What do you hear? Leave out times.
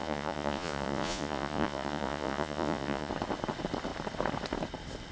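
Braising liquid with dried pollack pieces boiling hard in a pot.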